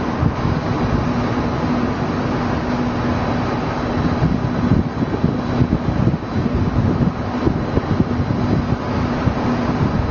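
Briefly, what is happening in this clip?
A steady mechanical hum with a constant low drone runs throughout.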